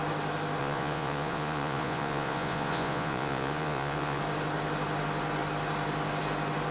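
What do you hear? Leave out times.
Microwave oven running with a steady hum, with a few faint, brief high crackles from sparks arcing on the CD-Rs inside.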